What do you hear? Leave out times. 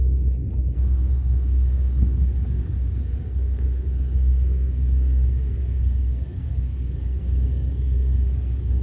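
A steady low rumble throughout.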